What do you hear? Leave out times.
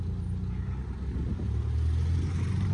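Auto-rickshaw engine running as it drives.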